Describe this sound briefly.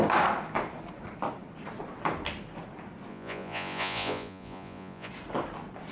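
Scattered knocks, clicks and rustles of movement as two people get up from plastic chairs and handle a clipboard and a measuring tape.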